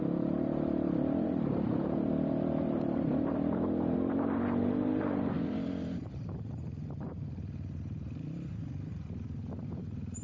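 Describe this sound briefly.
GPX Moto FSE300R dirt bike engine running under changing throttle.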